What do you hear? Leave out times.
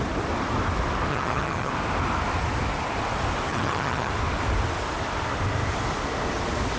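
A Boeing 747 freighter's four jet engines on approach, loud as it passes close by.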